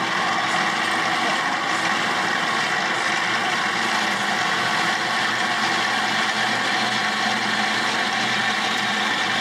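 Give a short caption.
Homemade vertical bandsaw running steadily, its blade driven by an electric motor fed from a small battery while it cuts through a block of wood. On that battery it runs slower than it would on a full 24-volt supply.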